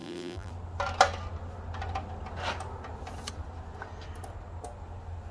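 A scattering of light ticks and taps, one sharper than the rest about a second in, over a steady low hum.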